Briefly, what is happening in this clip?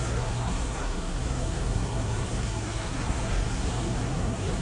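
BMW E92 M3's 4.0-litre V8 being driven hard.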